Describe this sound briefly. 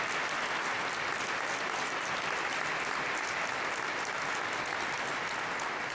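Audience applauding.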